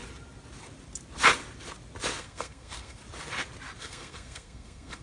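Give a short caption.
Purple 'tofu-dregs' foam slime that has dried out for a week, crunching and crackling as hands squeeze and break up its cracked crust. Irregular crisp crunches with soft crumbling between.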